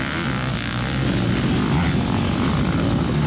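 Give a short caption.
Off-road dirt bike engines running and revving, the pitch wavering up and down, with voices mixed in.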